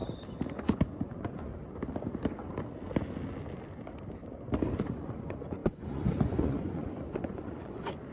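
Diwali firecrackers going off all around in irregular pops and bangs, with a high whistle that stops under half a second in.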